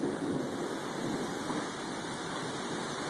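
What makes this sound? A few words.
rain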